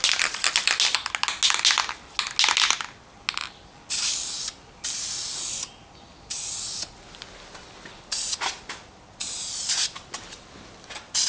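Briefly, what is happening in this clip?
Aerosol spray-paint can: a stretch of fast rattling as the can is shaken.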